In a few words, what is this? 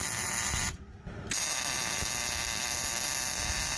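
MIG welder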